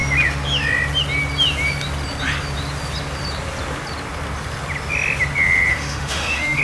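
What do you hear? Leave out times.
Small birds chirping and calling in short quick phrases, over a low steady hum.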